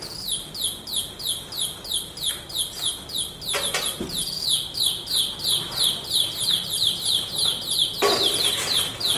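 Baby chicks peeping: a steady run of short chirps, each falling in pitch, about three a second.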